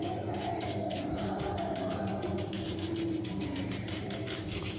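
Wooden spatula pushing coarse granulated sugar across a dry, hot nonstick pan: a steady gritty scraping made of many quick small scratches. The sugar is being spread in an even layer to dry-caramelise without water.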